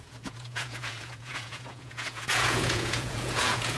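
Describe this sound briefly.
Light clicks and knocks of a Jacobs drill chuck and spade bit being handled and set in a wood lathe's tailstock.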